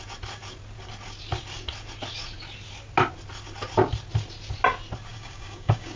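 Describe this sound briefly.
Wooden rolling pin working thick dough on a round wooden board, with hands rubbing flour across the board and about seven sharp wooden knocks.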